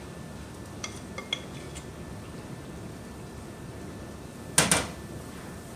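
Metal tablespoon clinking against a glass mixing bowl while scooping pancake batter: a few light clinks, then two louder knocks close together about four and a half seconds in.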